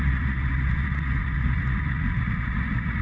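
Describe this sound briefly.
Motorcycle engine idling steadily, close up from on the bike.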